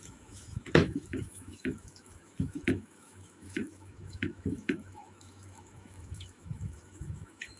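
Wet, squishy eating sounds of rice and egg curry mixed and eaten by hand, in irregular soft smacks and clicks, the loudest about a second in.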